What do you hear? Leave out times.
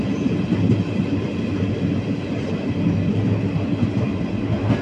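Train running on the track, heard from inside a moving coach: a steady rumble of wheels on rail with clusters of clicks as the wheels pass over rail joints.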